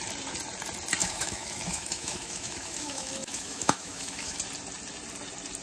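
Bacon frying in a skillet: a steady sizzle with scattered sharp pops of spitting grease, the loudest pop about three and a half seconds in.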